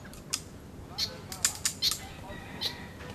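A series of short, sharp clicks and clinks, about a dozen, with a quick cluster in the middle, from a pistol and shooting gear being handled between strings of fire. Faint voices are heard under the clicks.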